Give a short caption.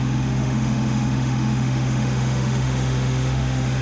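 Kubota LX2610 compact tractor's three-cylinder diesel engine running steadily close by, a low even hum.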